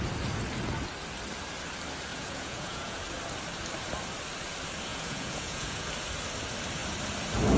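Heavy rain falling on a flooded street, a steady hiss. It carries a heavier low rumble in the first second, and a louder low rush comes in near the end.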